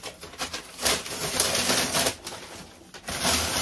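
Brown kraft paper wrapping crinkling and rustling as it is pulled open from around a potted plant, in two bursts: one about a second in, and another near the end.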